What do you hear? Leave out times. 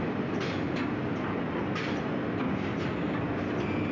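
Cement bag packing machinery running: a loud, steady mechanical drone with a low hum, broken by frequent short clacks and knocks.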